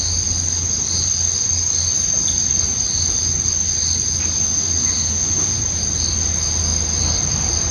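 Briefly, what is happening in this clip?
Insects singing in a steady high-pitched trill over a constant low hum.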